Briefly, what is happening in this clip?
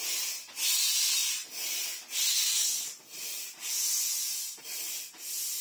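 Hand air pump being worked to inflate a vinyl inflatable tiger pool toy.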